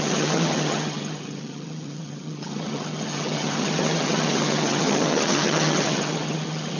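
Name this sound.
ocean waves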